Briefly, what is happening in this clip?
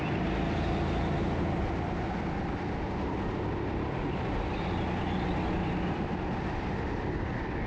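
Sodi SR4 rental kart's 13 hp four-stroke engine running at racing speed, heard onboard.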